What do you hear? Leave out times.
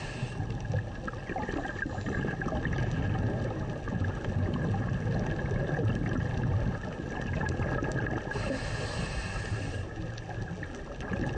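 Underwater ambience heard through a camera housing over a coral reef.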